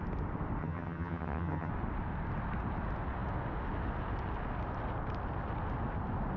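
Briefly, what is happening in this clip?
Steady road noise of a car driving on wet pavement in the rain, with a few faint ticks over it.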